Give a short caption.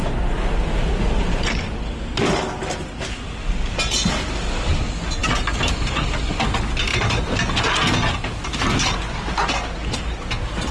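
Scrap metal being unloaded from a van and thrown onto a scrapyard pile: repeated metal clangs and bangs at irregular intervals over a steady low rumble.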